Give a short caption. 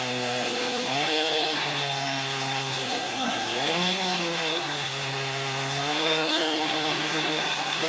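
Chainsaw running in an Alaskan chainsaw mill, held at high revs as it rips a log lengthwise into a slab.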